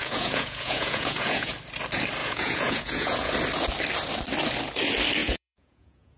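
Close, irregular rustling and crackling of dry material being handled or crumpled, which cuts off abruptly about five and a half seconds in. Faint, steady insect chirping follows.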